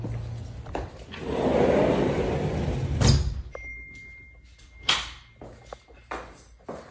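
Sliding glass patio door rolling along its track for about two seconds, then knocking shut against its frame. A few light clicks follow.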